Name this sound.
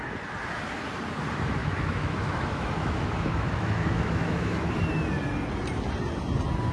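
construction machinery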